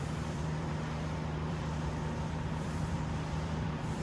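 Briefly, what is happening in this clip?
KiHa 66 diesel railcar engine idling while the train stands at the platform: a steady, even-pitched deep hum that does not change.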